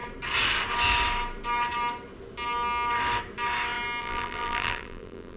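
Electric drive of a WPL E1 1/16 RC tracked vehicle whining at low throttle as it pivots in place. The buzzing tone starts and stops about five times as the throttle is feathered, and ends about a second before the end.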